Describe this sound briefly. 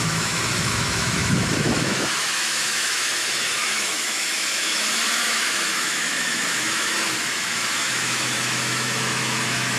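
Toyota Celica's engine running at idle, steady.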